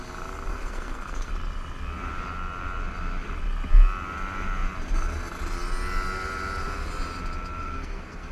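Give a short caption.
Two-stroke moped engines running as a group of mopeds rides off, their pitch rising and falling as they rev and ease off.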